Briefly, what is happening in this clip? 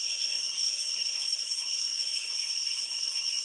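Stainless-steel stovetop whistling kettle whistling at the boil.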